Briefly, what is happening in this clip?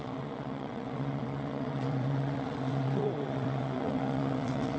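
A Class 55 Deltic diesel locomotive approaching and passing close, its twin Napier Deltic two-stroke engines running with a steady drone that grows louder as it nears. Before that, a train is heard pulling away into the distance.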